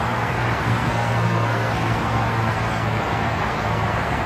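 Steady outdoor traffic noise with a low engine hum that grows louder for a few seconds and then fades, as a vehicle passes at a distance.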